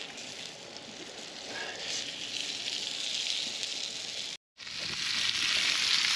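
Food sizzling in a frying pan over a campfire. The sound cuts out for an instant a little past halfway, and the sizzling is louder after it.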